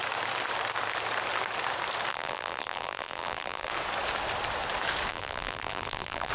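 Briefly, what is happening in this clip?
Light rain falling: a steady hiss dotted with many small drop ticks.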